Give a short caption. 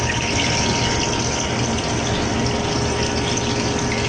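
Battered shrimp frying in hot oil, a steady crackling sizzle, over a faint steady kitchen hum.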